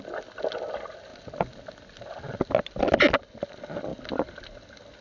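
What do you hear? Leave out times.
Water gurgling and sloshing around an underwater camera as a spearfisher swims, in uneven swells, with scattered sharp clicks and knocks.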